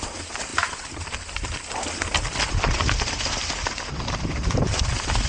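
Mountain bike being ridden over rough, rocky trail: tyres and frame clattering over stones in quick irregular knocks, over a heavy low rumble that grows louder from about two seconds in.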